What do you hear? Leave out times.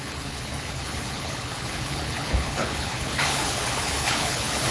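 Stir-fry sizzling in a carbon-steel wok as potato-starch slurry is stirred in to thicken the sauce, with the metal ladle clanking and scraping against the wok in several short bursts, over the steady rush of the gas burner.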